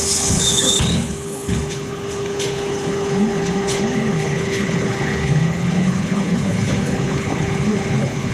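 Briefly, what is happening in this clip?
Interior of a Trolza-5265.00 Megapolis trolleybus on the move: low rumble from the road and running gear under a steady, even whine.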